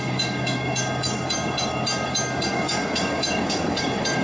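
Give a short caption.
A grade-crossing signal's mechanical bell ringing with rapid, even strokes, over the low rumble of BNSF diesel locomotives rolling slowly through the crossing.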